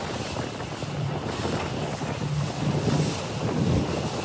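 Wind buffeting the microphone on a moving boat, over the boat's engine running and water rushing along the hull, in uneven gusts.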